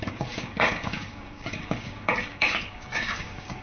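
A spatula scraping and knocking against a steel pan as pieces of cooked chicken are stirred to mix in ground pepper. There are several light strokes and three sharper scrapes, one about a second in and two close together past the two-second mark.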